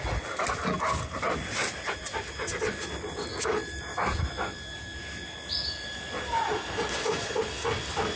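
Rottweiler panting as it moves about on grass, with scattered rustles and light taps; the panting comes quick and even near the end.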